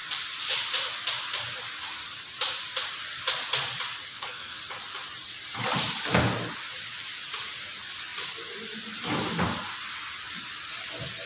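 Chalk tapping and scratching on a blackboard as words are written, a string of short sharp clicks, with two louder thumps about six and nine and a half seconds in, over a steady background hiss.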